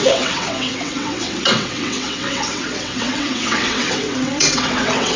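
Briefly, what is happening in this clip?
Wooden spatula stirring chicken and vegetables in a frying pan over a steady sizzle, with four sharp knocks of the spatula against the pan.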